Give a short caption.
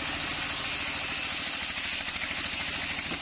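Stationary single-cylinder diesel engine running steadily under load, belt-driving a circular saw as a waru log is fed lengthwise through the blade.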